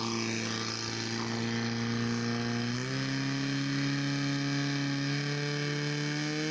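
Portable fire pump's engine running hard at high revs, pumping water out through the attack hoses. Its pitch steps up about halfway through and climbs a little more near the end.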